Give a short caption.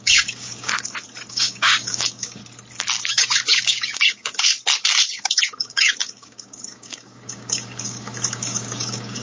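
Budgerigar bathing in a flower-topped pet water fountain: irregular splashes and wing-flutters in the water, with the fountain's dripping trickle underneath.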